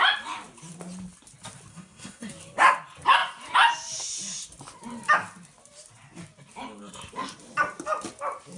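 Small dogs barking in short, sharp bursts, hungry and impatient for their food.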